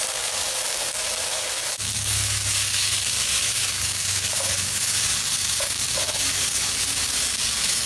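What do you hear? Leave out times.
Peppers, onions and a raw coiled sausage frying in oil on a hot griddle: a steady sizzle.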